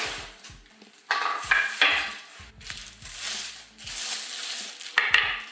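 Plastic wrapping crinkling and rustling as wrapped wooden tripod legs are handled and laid on a wooden floor, with sharp knocks about a second in and again near the end.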